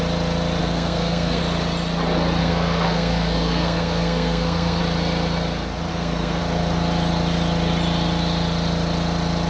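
Pressure washer running steadily, its high-pressure jet spraying water onto a compact tractor's bodywork; the sound dips briefly about six seconds in.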